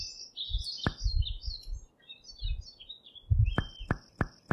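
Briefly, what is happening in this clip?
Small birds chirping and tweeting.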